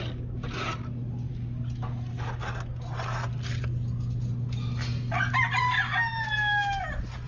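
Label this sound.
rooster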